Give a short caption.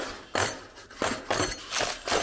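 Stainless steel bolts and mounting brackets clinking against each other as they are handled in a plastic bag and a cardboard box.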